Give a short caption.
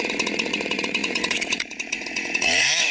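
Husqvarna 372XPW two-stroke chainsaw, its carburetor and chain still being dialed in, revved up and dropped back again and again.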